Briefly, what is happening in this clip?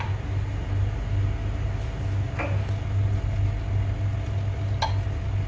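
Steady low electrical hum from a portable electric cooktop under a pan of sauce.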